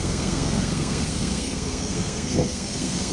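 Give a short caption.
Low engine drone of a vehicle moving through a busy street, rising and falling, with people's voices in the background.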